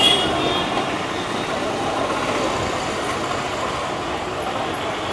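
Steady background street traffic noise, with a brief high tone near the start.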